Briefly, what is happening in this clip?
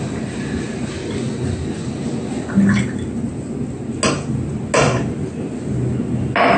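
Glass beakers being handled on a glass tabletop: faint pouring of liquid from one beaker into another.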